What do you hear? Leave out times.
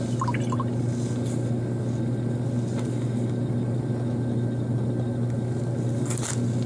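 A steady low hum runs throughout.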